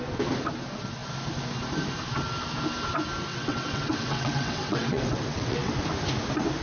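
Screw-type brake caliper piston compressor being wound in by hand on a rear disc brake caliper: about half a dozen sharp metallic clicks and ticks from the threaded screw and T-handle, spaced irregularly over a steady low hum.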